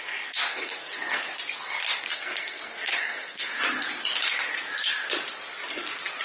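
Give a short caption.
Close-up chewing and wet mouth clicks from eating a handful of rice with greens, mixed with soft squishing of fingers working rice on a steel plate.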